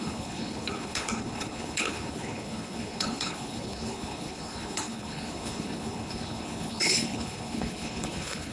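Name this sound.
spoon and glass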